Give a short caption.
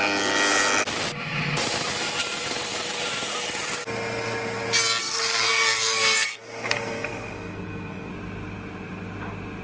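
Stationary woodworking machines running with a steady motor hum, with several louder passes as a jointer's cutterhead planes rough, bark-edged wood slabs.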